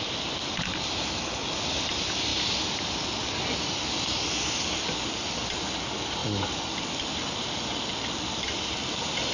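Marbled beef ribeye sizzling steadily as it fries on a grill, with a couple of light clicks.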